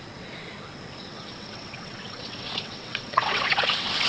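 A steady high insect drone, then from about two and a half seconds in a run of splashing and rustling at the water's edge that grows louder toward the end.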